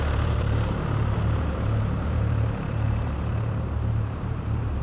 Soundscapes > Urban
Subject : A 4 channel recording in Rivesaltes at Pont Jacquet Date YMD : 2025 04 02 Location : Rivesaltes 66600 Pyrénées-Orientales, Occitanie, France. Hardware : Zoom H2N 4 channel mode (Beware, the channel 3/4 has the L/R from the recorders perspective even if facing "backwards") Weather : Grey Sky, Little to no wind. Processing : Trimmed and Normalized in Audacity. Notes : Microphone was facing West.